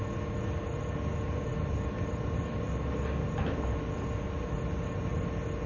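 Steady mechanical drone with a constant hum over a broad hiss.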